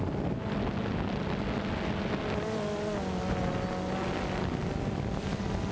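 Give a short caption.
DJI Phantom 2 quadcopter's electric motors and propellers running, recorded by the camera on board: a loud, steady drone of motor hum with wind noise on the microphone.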